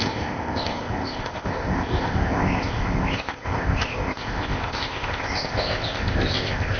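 Small birds chirping now and then, with a couple of short rising-and-falling calls near the middle, over a low steady rumble.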